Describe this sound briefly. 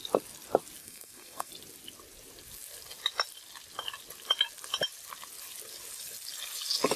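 Metal spatula scraping and tapping against a wok as chilies, garlic and herbs stir-fry.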